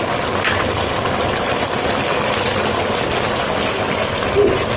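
Chicken pieces frying in an iron kadai: a steady sizzling hiss, with one small click about half a second in.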